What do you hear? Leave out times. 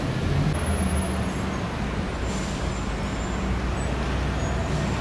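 Busy airport roadway traffic, with the low, steady running of heavy vehicle engines.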